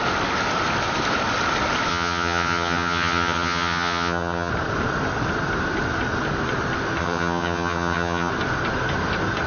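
Rushing water of a swollen, muddy mountain stream in spate: a loud, steady noise of torrent that cuts in abruptly right at the start, its upper hiss easing slightly about three and a half seconds in.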